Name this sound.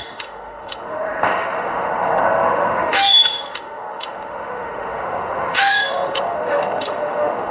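revolver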